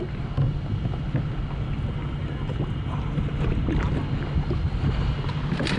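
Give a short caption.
Wind buffeting the microphone over water lapping at the jet ski's hull, with a few light taps as bait is cut on the plastic cooler lid.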